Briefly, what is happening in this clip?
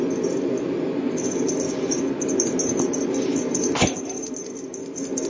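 A kitten clambering on a curtain.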